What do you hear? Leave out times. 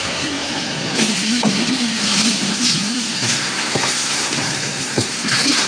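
Banana halves frying in hot oil in a pan.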